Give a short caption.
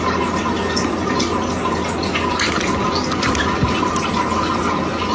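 Steady trickle and hum of running water from an aquarium filter.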